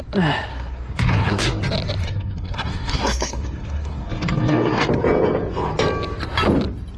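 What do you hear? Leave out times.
Debris being shifted and pulled around in a dumpster: irregular knocks, clatters and scraping of pieces of metal, board and drop-ceiling tile.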